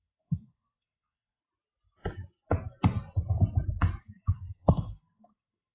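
Typing on a computer keyboard: a single keystroke about half a second in, then a quick run of keystrokes lasting about three seconds.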